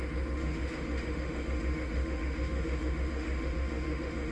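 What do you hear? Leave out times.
Front-loading washing machine on its spin cycle, heard from inside the drum: a steady low rumble with a motor whine that slowly rises in pitch as the drum picks up speed.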